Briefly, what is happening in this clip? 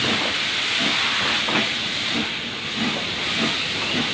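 Heritage railway carriage running along the track, heard from an open window.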